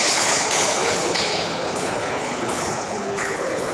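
Table tennis ball clicking: a string of light, irregularly spaced hits and bounces of the celluloid ball on the table and paddles, over steady chatter from spectators in a large hall.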